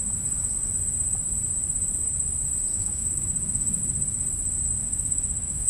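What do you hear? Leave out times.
Steady high-pitched drone of insects, unbroken throughout, over a low rumbling noise.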